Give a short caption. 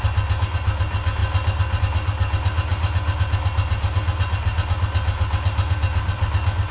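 Honda CGL 125's single-cylinder four-stroke engine idling steadily, with an even, fast exhaust beat.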